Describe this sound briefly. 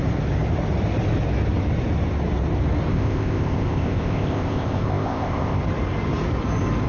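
Busy street traffic with a steady low diesel rumble from a roll-off container truck idling close by, while a TTC Bombardier streetcar moves through the intersection behind it.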